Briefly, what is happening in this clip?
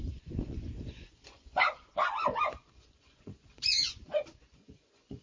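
Small wet dog giving repeated short, high-pitched whining cries while it is being bathed and rubbed, about seven cries spread through the stretch. There is low handling noise between the first few cries.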